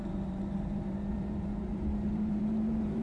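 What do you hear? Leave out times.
BMW 1.8-litre four-cylinder engine pulling hard at high revs, heard onboard, its pitch climbing steadily.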